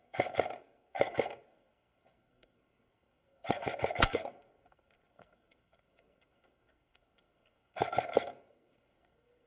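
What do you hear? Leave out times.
Airsoft AR-15 rifle firing in bursts of rapid clicking shots, seven bursts in all.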